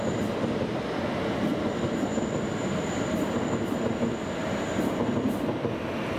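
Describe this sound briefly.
E7 series Shinkansen train rolling past as it pulls out of the station.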